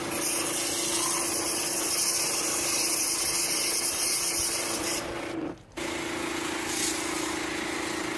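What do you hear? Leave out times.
A small electric pressure sprayer runs with a steady hum while its wand jets water through a heat pump's coil, with a hiss of spray.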